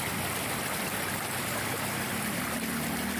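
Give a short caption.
Water running steadily along a concrete irrigation channel beside rice paddies, a continuous rushing noise.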